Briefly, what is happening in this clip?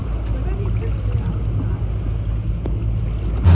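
A small tour boat's engines droning steadily, with water and wind noise.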